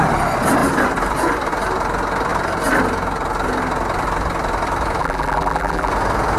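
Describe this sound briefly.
Everun ER15 compact wheel loader's Xinchai diesel engine running.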